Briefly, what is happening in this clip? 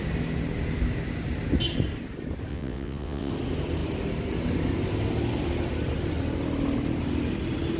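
Street traffic: cars and motorbikes driving past, their engines rising and falling.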